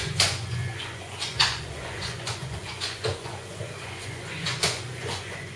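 A dog's claws clicking irregularly on a hard floor as it gets up and walks about, with a faint steady low hum underneath.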